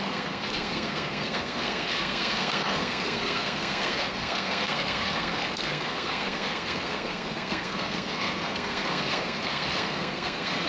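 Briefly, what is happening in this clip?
Steady hiss of rain falling, with a few faint clicks and taps on top.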